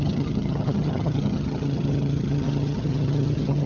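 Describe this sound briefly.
Engine of a motorized outrigger boat (bangka) running steadily under way, with water rushing and splashing along the hull.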